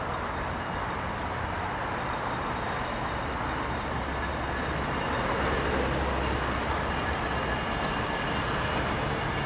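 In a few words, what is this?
diesel train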